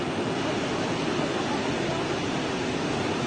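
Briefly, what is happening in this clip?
Steady rushing of a fast, muddy flash-flood torrent surging through a river channel.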